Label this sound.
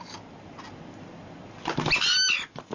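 parrot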